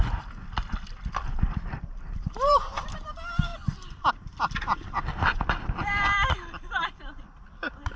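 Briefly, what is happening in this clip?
A hooked peacock bass splashing at the side of a small boat and knocking about as it is landed.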